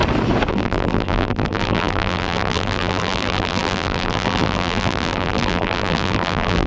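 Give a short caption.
Passenger train running at speed, heard from inside the coach: a loud, steady rush of rail and wind noise with wind buffeting the microphone, dotted with small clicks and rattles.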